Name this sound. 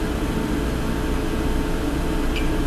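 room tone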